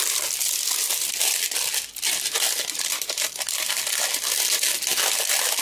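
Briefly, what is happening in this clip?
Clear plastic bag crinkling as it is handled and slid off a rolled diamond painting canvas: a steady run of dense crackles.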